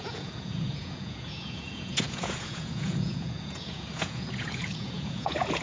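Shallow river water sloshing around the legs of someone wading, with a few sharp knocks from handling gear about two and a half, four and a half and almost five and a half seconds in.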